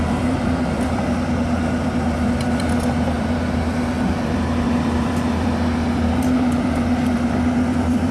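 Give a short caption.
Diesel engine of a Hyundai crawler excavator running steadily under load while digging, with a few sharp knocks and scraping bursts from the bucket working soil and rock.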